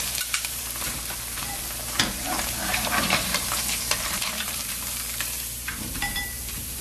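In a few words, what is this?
deep frying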